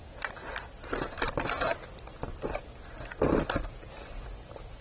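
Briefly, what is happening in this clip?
A young buck deer feeding at a wooden platform seed feeder close to the microphone.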